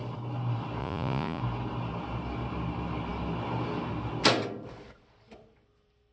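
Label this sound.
washing machine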